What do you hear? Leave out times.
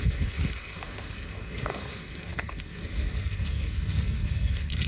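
Insects chirring steadily in an okra field, over a low rumble.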